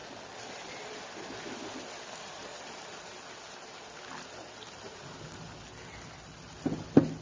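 Vegetables cooking in liquid in a wok: a steady sizzling crackle, with two loud knocks close together near the end.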